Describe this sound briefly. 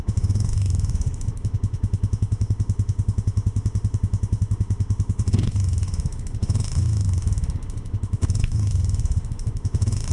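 A 2018 Yamaha FZ-S motorcycle's single-cylinder engine running through a modified exhaust, with a rapid, even pulsing beat at idle and the revs rising briefly a few times.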